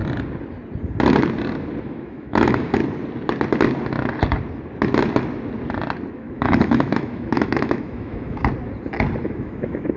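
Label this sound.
fireworks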